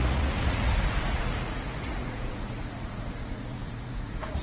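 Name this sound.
footsteps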